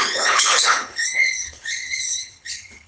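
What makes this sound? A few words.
puppy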